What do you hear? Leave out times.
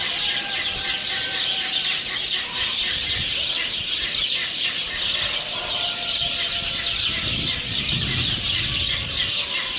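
Steady, dense chorus of many small birds chirping.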